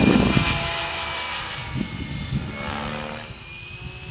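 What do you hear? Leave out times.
Electric RC helicopter flying overhead: a steady high motor-and-gear whine with rotor hum, both drifting slightly up and down in pitch as it manoeuvres.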